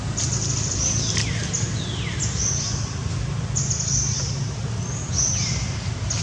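Short high-pitched animal calls repeat about once a second, a few sliding downward in pitch, over a steady low hum.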